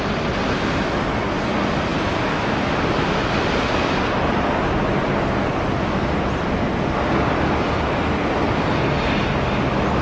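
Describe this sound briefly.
Steady outdoor rumble of passing road traffic, with a low hum that comes and goes.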